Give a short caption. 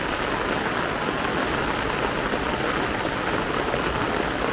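Heavy rain falling steadily, an even, unbroken hiss of drops.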